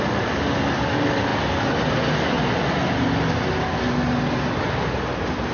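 Steady background hubbub of a busy pedestrian shopping street, with indistinct voices of passers-by.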